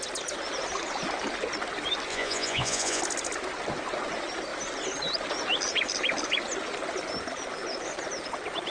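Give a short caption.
A stream running steadily, with small birds chirping and trilling over it now and then.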